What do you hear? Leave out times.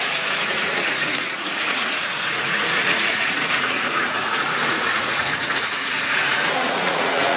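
Triang model trains running on steel track: a steady whir and rattle of small electric motors and wheels, with a faint motor whine at times.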